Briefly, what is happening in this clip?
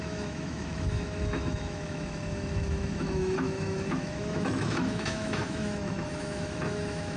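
JCB 3DX backhoe loader running while it works soil, its engine and hydraulics giving a steady, slightly wavering whine.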